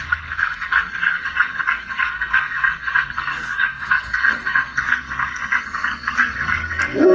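Model steam locomotive and a string of short tank cars running along the layout track: a steady rattling whir of the motor and wheels on the rails. A short rising tone comes in near the end.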